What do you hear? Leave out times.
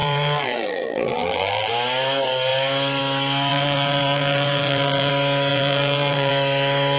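Two-stroke chainsaw ripping lengthwise through an ironwood log, running steadily at high revs.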